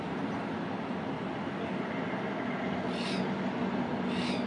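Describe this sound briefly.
Diesel-electric locomotive engine running as it approaches, a steady low drone that grows a little louder.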